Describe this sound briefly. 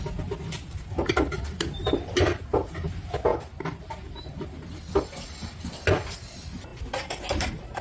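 Screwdriver clicking and scraping on the metal fuel tank of a Bajaj Platina as the filler-cap mounting screws are undone. Scattered sharp metal knocks run through it.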